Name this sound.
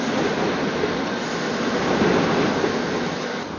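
wind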